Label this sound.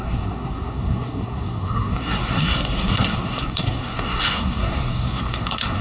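ambience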